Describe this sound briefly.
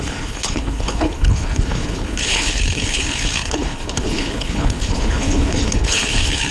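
Trek Fuel EX mountain bike riding dirt single track: the rear hub's freewheel ratchet buzzes in stretches while coasting, over a low rumble of tyres and wind.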